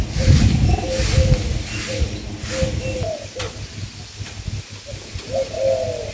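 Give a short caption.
Doves cooing over and over in short low calls.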